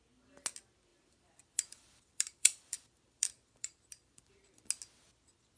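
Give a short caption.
Butterfly knife (balisong) being flipped by hand: its metal handles and blade clack against each other in irregular sharp clicks, some single, some in quick runs of several.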